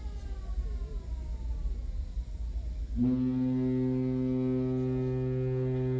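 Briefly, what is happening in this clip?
A Navy destroyer's alarm siren winding down, its pitch falling steadily.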